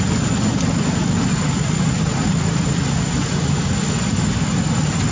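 Steady low rumble of outdoor background noise, with a faint continuous high whine above it.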